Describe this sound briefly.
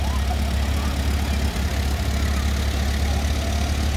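Engines of several old farm tractors running slowly as they drive past in a line, a steady low drone.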